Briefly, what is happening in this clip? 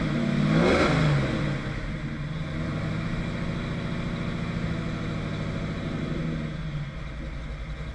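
Engine of a first-generation Chevrolet Camaro, heard from behind at the exhaust.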